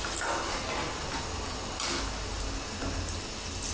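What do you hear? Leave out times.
Small metal spoon stirring and pressing potatoes in a steel kadai of potato curry, with a handful of sharp clinks where the spoon strikes the pan.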